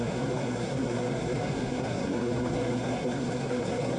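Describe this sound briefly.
A steady, faint hum made of several held tones, like running machinery or mains hum.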